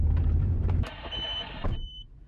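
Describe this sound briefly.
An SUV's engine and drivetrain run steadily while it drives over a rough dirt track, with scattered knocks from the bumps.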